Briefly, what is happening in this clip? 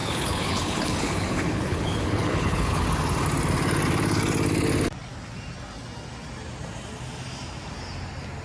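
City street traffic: a motor vehicle's engine rumbles close by and grows louder to a peak.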